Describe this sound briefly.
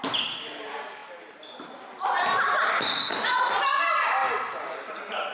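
Volleyball players shouting and calling to each other in a reverberant gym.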